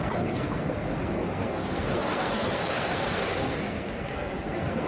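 Steady rushing outdoor noise. It has a brief louder burst at the very start, and a hiss that swells and fades again over about two seconds midway.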